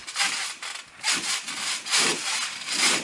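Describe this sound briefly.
Bare feet bouncing on a trampoline mat covered in Orbeez water beads.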